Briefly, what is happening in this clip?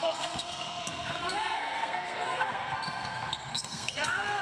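Live basketball court sound: the ball bouncing on a hardwood floor as it is dribbled, sneakers squeaking in many short chirps as players cut and stop, and players calling out.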